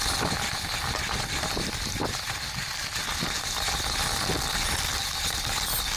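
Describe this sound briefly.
Electric mountain bike climbing a rough, rocky track: tyres crunching over stones and the bike rattling, with many small knocks over a steady rumble and a faint steady whine.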